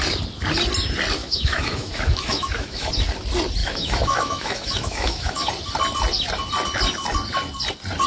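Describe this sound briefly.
Small livestock bleating, amid many small knocks and clatters.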